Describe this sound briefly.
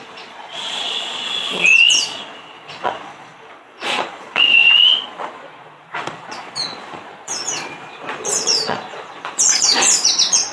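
Caged white-eyes (pleci) chirping and twittering: many quick high calls.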